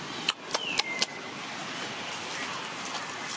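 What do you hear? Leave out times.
Steady outdoor background noise.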